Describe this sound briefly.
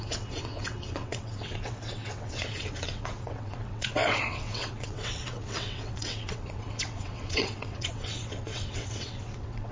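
Close-miked chewing and biting of saucy, spicy glazed chicken drumsticks: irregular wet smacks and crunches.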